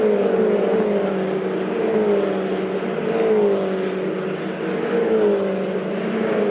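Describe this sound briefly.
A pack of MINI Challenge race cars passing close by at speed, one after another, each engine note dropping in pitch as it goes past.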